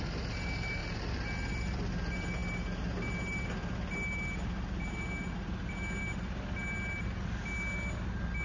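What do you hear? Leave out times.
Mercedes-Benz Atego 1524 skip-loader truck reversing.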